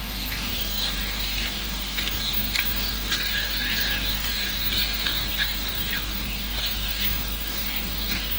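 Birds chirping and calling over a faint steady outdoor background, with one thin held note lasting about a second around the middle.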